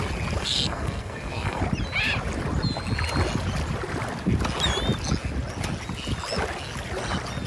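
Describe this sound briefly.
Gulls calling overhead.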